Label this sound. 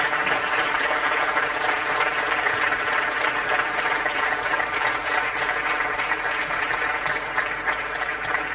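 audience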